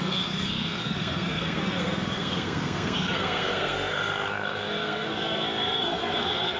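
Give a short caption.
Busy street traffic: motor vehicles running with horns tooting now and then, and people's voices mixed in.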